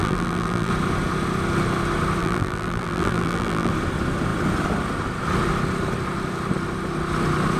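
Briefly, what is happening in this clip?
Small engine of an open-sided motor tricycle running steadily at road speed, heard from the passenger seat, with wind rumble and tyre noise from the road.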